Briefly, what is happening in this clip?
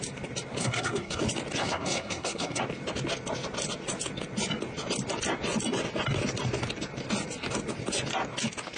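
Eating sounds: chopsticks tapping and scraping on a plate while food is bitten and chewed, a steady run of small irregular clicks.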